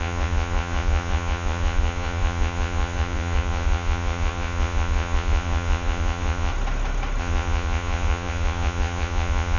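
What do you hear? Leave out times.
Diesel engine of a truck-mounted crane running steadily at idle, a low, even rumble with a fast regular pulse, as it holds a road roller up on its slings.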